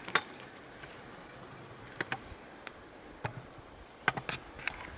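A handful of short, sharp clicks and snaps at uneven intervals, the loudest just under half a second in and a quick cluster near the end, over a faint steady hiss.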